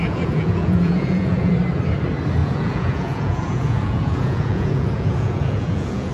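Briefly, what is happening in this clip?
Steady background hubbub of a busy convention hall: indistinct crowd voices over a low, constant drone.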